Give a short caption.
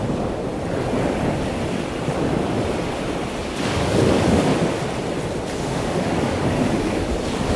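Ocean surf washing in and out.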